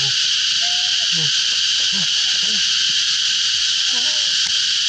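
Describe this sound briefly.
Steady, dense, high-pitched chorus of calling wild animals, unbroken throughout.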